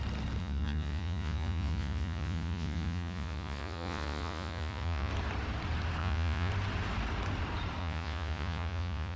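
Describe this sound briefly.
Road traffic on a wet road: a steady low engine rumble.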